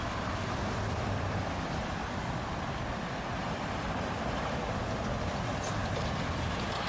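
Steady road traffic noise from vehicles on a bridge, with a low rumble throughout. A few short clicks come near the end.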